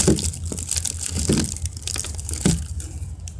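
Plastic wrapping crinkling as gloved hands pull it open around a stack of compressed wood smoker pucks; the crinkling dies down about three seconds in.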